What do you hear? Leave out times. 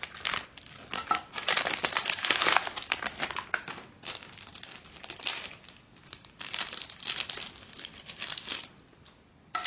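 Blind-box figure packaging crinkled and handled up close: a few sharp crackles early.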